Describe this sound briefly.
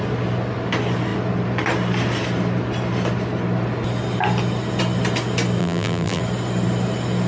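Steady low hum of an ice-cream-roll machine's refrigerated cold plate, with a handful of short scrapes and taps of a metal spatula on the steel plate as frozen ice cream is cut and rolled.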